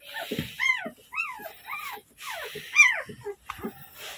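Puppies whimpering: a run of about five short, high squeals, each rising then falling in pitch, the loudest about three seconds in. Blankets rustle under a hand.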